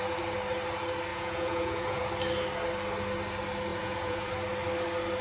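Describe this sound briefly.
A steady machine hum: a few held tones over an even hiss.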